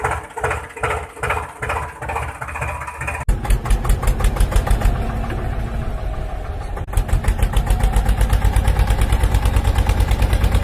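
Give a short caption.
Tractor engine running in sections that cut from one to another.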